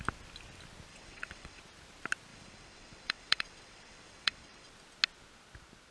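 About ten sharp, irregular clicks and ticks over a faint low rumble that dies away after the first second.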